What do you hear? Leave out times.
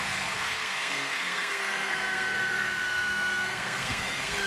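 Bench drill press boring into a hard burl-wood cup blank: the motor and bit run with a steady whine that sags in pitch and recovers as the bit bites into the wood and is lifted out.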